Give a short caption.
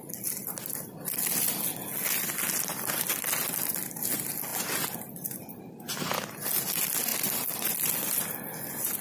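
Dry conifer needles and forest-floor litter rustling and crackling as a hand clears them away from around a porcino mushroom, with scattered sharp clicks.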